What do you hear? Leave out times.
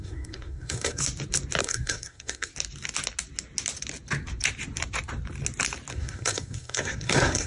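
Foil Pokémon booster pack wrapper crinkling and rustling as the cards are pulled out.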